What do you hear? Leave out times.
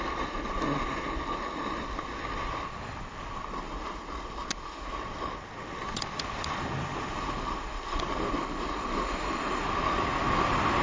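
Steady rushing noise of a downhill ski run: skis sliding and scraping over groomed snow, with air rushing past the microphone.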